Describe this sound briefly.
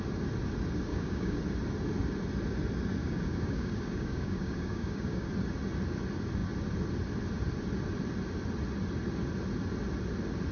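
Freight train of tank cars and covered hoppers rolling steadily past a road crossing: a continuous low rumble of wheels on rail, heard from inside a car.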